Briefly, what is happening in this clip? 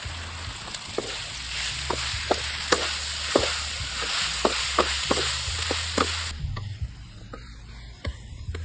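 Frog meat and greens sizzling in a steel wok while a spatula stirs them, scraping and clacking against the pan many times.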